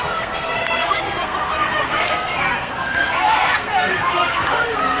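Many overlapping high-pitched voices calling and shouting across an open playing field, players and onlookers at a girls' lacrosse game, with no single voice standing out. A steady low noise runs underneath.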